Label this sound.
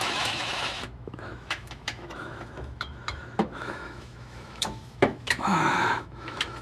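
power ratchet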